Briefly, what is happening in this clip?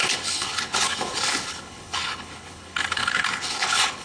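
Scissors snipping through a doubled sheet of red material, cutting out a face-mask pattern in runs of short cuts.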